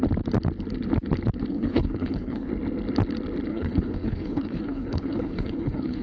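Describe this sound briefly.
Bicycle riding fast over a rough grass trail, heard through a bike-mounted action camera: a steady muffled rumble of wind and tyres, with frequent knocks and rattles from the bumpy ground.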